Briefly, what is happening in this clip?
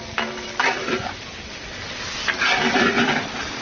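Potato, carrot and cauliflower curry sizzling in a large iron karahi while a long metal ladle stirs it, scraping and ringing against the pan in several short strokes at uneven intervals.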